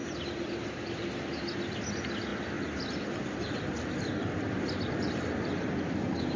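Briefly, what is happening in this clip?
Outdoor ambience: a steady background rush with many short, high, falling chirps of small birds scattered throughout.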